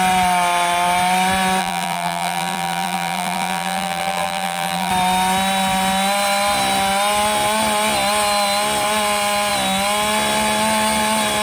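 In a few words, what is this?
chainsaw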